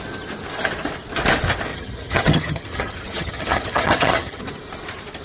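Caged birds flapping and scuffling against wire mesh: a few short bursts of wing beats and knocks, the strongest about a second in and again around two and three and a half seconds in.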